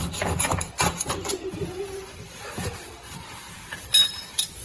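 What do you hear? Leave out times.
A rag or paper towel scrubbing along the rim of a stainless steel sink to wipe away old caulk residue.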